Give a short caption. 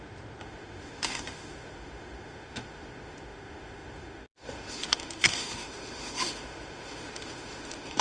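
Scattered sharp snaps and crackles, several in quick clusters, over a steady outdoor background hiss.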